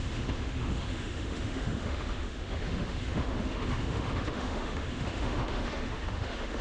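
Wind buffeting the camera microphone over the rumble of an Ibis Ripmo full-suspension mountain bike rolling fast down dry, rocky dirt trail. Frequent small knocks and rattles run through it as the tyres hit stones and bumps.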